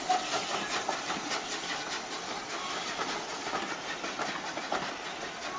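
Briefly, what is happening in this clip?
Steam-hauled passenger train passing, led by a Bulleid West Country class locomotive: a steady rush of steam hiss and rolling coach wheels with many small clicks over the rail joints.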